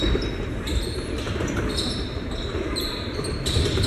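Basketball game on a hardwood gym floor: the ball bouncing as it is dribbled, sneakers squeaking in short high squeals several times, over an echoing background murmur of the gym.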